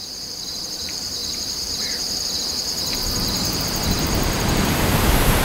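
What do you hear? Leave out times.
Insect chorus, a high steady trilling, fading in from silence.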